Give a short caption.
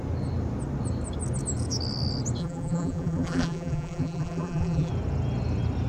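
A steady low hum with faint bird chirps and short trills now and then, over an even, faint ticking chirp.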